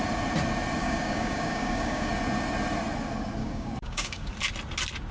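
Steady hum and hiss inside a pickup truck's cabin. After about four seconds it drops away, and a few short clicks and rustles follow.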